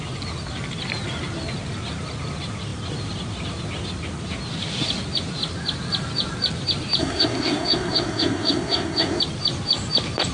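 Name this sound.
bird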